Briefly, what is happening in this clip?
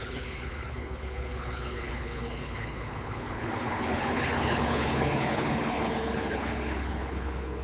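EXO commuter train's diesel locomotive arriving.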